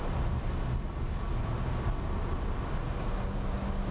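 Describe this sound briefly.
In-car sound of a Ford Ka race car at speed on a wet track, about 70 mph: the engine running hard under a steady drone of wind and road noise.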